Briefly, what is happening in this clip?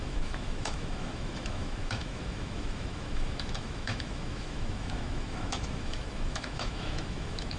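Keystrokes on a computer keyboard as commands are typed into a terminal: single sharp clicks, unevenly spaced, with short pauses between them.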